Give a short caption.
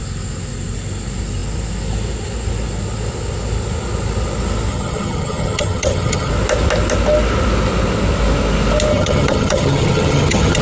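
A motor vehicle passes by.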